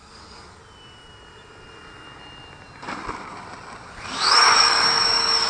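Whine of an RC MiG-17 model's electric ducted fan, faint at first as the jet runs low along the runway. About three and a half seconds in, the throttle opens for the climb-out of a touch-and-go: the whine glides sharply up in pitch and gets much louder, then holds steady and high.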